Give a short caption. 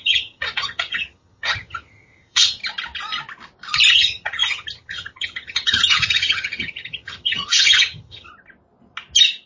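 Several pet budgerigars chattering.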